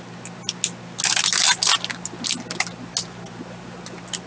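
Crinkling of a glossy plastic snack bag being handled and turned over, in irregular bursts of crackle, loudest about a second in.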